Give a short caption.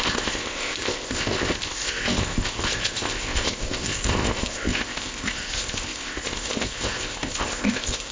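Mongoose Ledge X1 full-suspension mountain bike ridden along a dirt trail: tyres rolling over dirt, leaves and roots under a low rumble, with many irregular clicks and knocks as the bike rattles over bumps.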